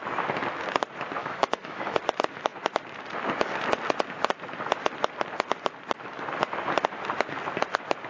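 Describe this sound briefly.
Aerial fireworks display: a dense, continuous crackle of many sharp pops from bursting shells and crackling stars.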